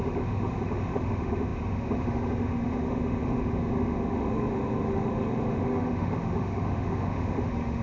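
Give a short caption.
Touring motorcycle's engine running under way.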